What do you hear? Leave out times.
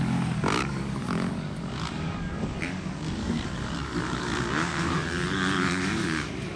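Motocross bike engines revving on a dirt track, their pitch rising and falling again and again as the riders accelerate and shift through the gears.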